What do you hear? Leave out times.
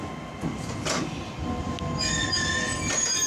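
Hakone Tozan Railway Allegra (3000 series) electric train drawing to a stop at a switchback dead end.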